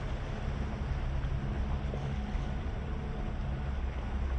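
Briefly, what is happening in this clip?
Outboard motors on a towboat running steadily under load, towing a large cabin cruiser, with water rushing past the hull and wind buffeting the microphone.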